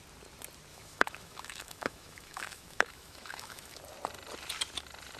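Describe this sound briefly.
Soup boiling in a wok over a wood fire.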